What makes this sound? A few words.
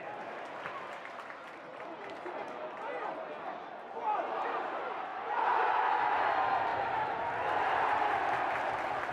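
crowd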